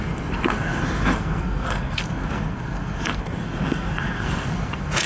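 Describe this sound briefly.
A person chewing food close to the microphone, with small wet mouth clicks.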